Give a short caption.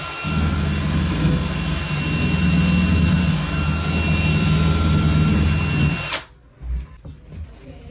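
Cordless drill spinning a wire cup brush against the threaded end of a shower arm to scour it clean.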